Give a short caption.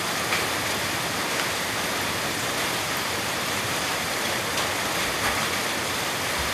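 Steady rain falling, an even hiss with a few faint taps here and there.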